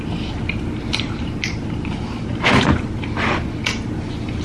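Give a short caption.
Close mouth sounds, scattered soft clicks and smacks.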